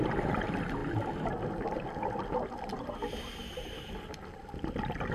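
Underwater sound heard through a dive camera's housing: a steady muffled wash with faint crackling. A scuba regulator hisses on an inhale about two and a half seconds in, and exhaled bubbles gurgle near the end.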